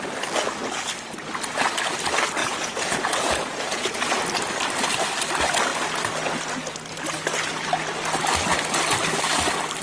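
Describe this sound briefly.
Irish Setter wading and lunging through shallow lake water, splashing, in several louder bouts of splashing.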